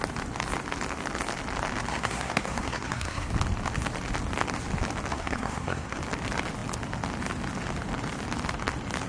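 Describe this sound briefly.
Steady rain falling in a city street.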